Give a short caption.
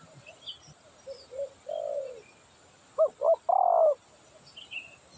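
Spotted dove cooing in short phrases.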